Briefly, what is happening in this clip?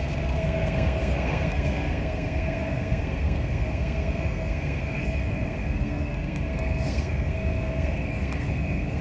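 Running noise of a passenger train heard from inside the carriage.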